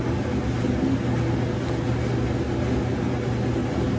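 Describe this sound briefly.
Kitchen vent fan running steadily, a constant low hum with an even rush of air, switched on to clear smoke from searing.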